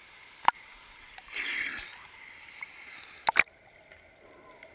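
Pool water splashing and sloshing against an action camera's waterproof housing at the surface, with a sharp knock about half a second in, a swell of splashing around one and a half seconds in, and a sharp double knock two-thirds of the way through. After that the camera is underwater and the sound turns quieter and muffled.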